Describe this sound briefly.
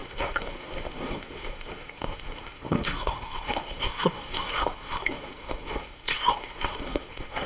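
A block of cola-soaked ice being bitten and chewed, with many sharp, irregular crunches and quieter chewing between them.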